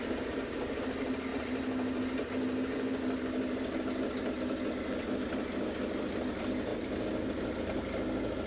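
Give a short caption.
Kawasaki GT750's air-cooled inline-four engine idling steadily, freshly started on its first run after the valve clearances were reset.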